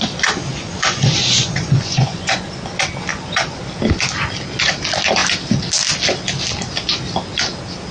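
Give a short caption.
Homemade glue-and-borax slime being kneaded and stretched by hand, giving faint, irregular sticky clicks and small pops.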